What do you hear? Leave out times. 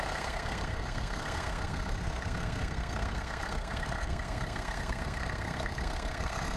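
Vintage Massey Ferguson tractor engine running steadily under load, pulling a mounted plough through grassland.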